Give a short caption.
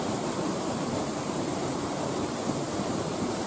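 Fudō-no-taki, a three-tiered waterfall in heavy flow, rushing steadily and loudly close to its base.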